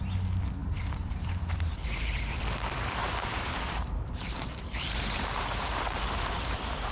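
Electric motor and gears of a radio-controlled rock crawler whirring as it crawls up over dirt and rocks, turning to a rougher, hissier sound about two seconds in.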